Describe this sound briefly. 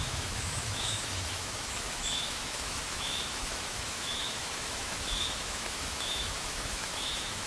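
Steady gentle rain.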